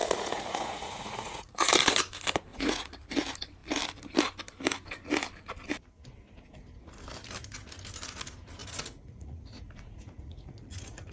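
Loud, close crunching bites and chewing for about six seconds, then a quieter stretch with short crackling and tearing sounds as a whole roasted chicken in foil is pulled apart by hand.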